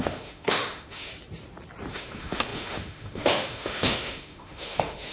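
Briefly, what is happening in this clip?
Kittens pawing and nosing at a felt gift bag hanging on a wire playpen: irregular rubbing and scuffling, with a few sharp taps at uneven intervals.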